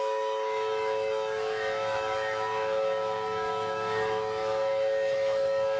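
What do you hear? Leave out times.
Federal Signal Thunderbolt 1000T siren, its 4/5-port rotor sounding a steady two-note chord while the horn rotates, so the sound swells and fades slightly as it sweeps round. This is a scheduled siren test.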